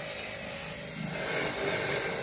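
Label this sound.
drill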